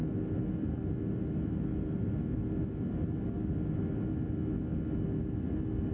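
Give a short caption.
Boeing 737-300's CFM56 turbofan engines at climb thrust just after takeoff, heard from inside the cabin over the wing: a steady roar with a steady hum.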